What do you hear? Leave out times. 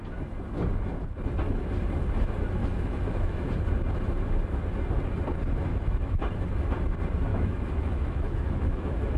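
Steam locomotive running along the track.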